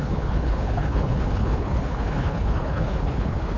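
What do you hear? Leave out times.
Wind and road noise rushing in through an open car window at driving speed, with heavy wind buffeting on the microphone.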